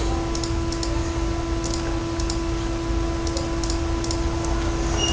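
Computer mouse buttons clicking repeatedly, mostly in quick press-and-release pairs, over a faint steady hum.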